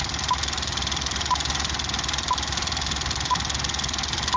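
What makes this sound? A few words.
film projector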